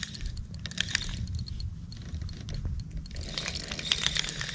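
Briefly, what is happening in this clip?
Wind on an outdoor microphone: a steady, fluttering low rumble under an even hiss, with no distinct events.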